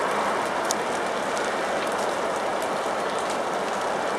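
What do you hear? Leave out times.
Steady rushing outdoor background noise, with a few faint scattered ticks.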